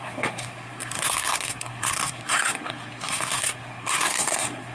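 Crispy deep-fried pork rinds (chicharon) crunching as they are bitten and chewed close to the microphone, in a run of irregular crunches. The crunch is the sign of a well-crisped, puffed rind.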